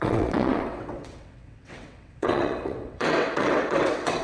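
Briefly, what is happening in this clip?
A hammer striking the edge of a natural stone slab held in the hand, dressing its edge to shape.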